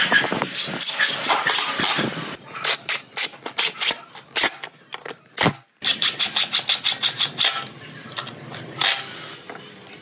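Cordless impact driver driving wood screws into a chair seat, in three runs of rapid clacking impacts and one last short burst.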